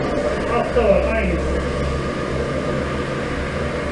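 A voice speaking briefly and indistinctly about a second in, over a steady low hum and hiss of workshop background noise.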